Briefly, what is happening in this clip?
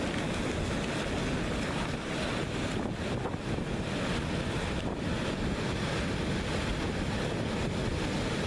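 Rough surf breaking over a rocky reef: a continuous wash of crashing waves and foam, with wind buffeting the microphone.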